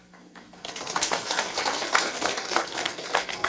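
Audience applauding: many hands clapping, starting about half a second in, building, then thinning out near the end.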